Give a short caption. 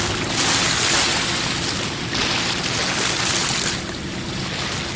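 Waterside ambience.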